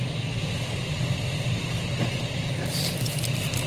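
Steady low hum of room background noise. Near the end comes a faint rustle of paper comics being lifted out of a cardboard shipping box.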